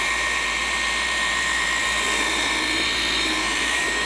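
Handheld machine polisher running steadily at speed with a high, even whine, its pad working compound into car paint until the polish is refined back.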